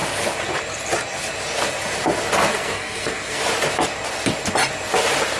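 Kitchen knife chopping trevally fillet into chunks on a thick wooden chopping block: a series of irregular sharp knocks as the blade strikes the wood, roughly one or two a second.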